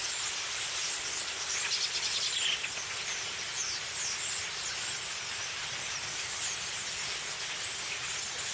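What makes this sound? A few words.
starling flock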